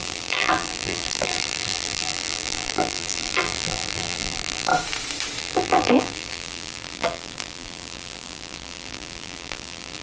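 Wooden spatula stirring and scraping sliced onion and dry red chilies in a nonstick pan of hot oil, with sharp knocks and scrapes over a steady sizzle. The stirring stops about seven and a half seconds in, leaving only the frying sizzle.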